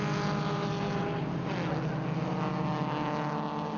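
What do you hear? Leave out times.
Engines of a pack of BMW E36 Compact race cars running together, several engine notes overlapping, their pitch easing down early on.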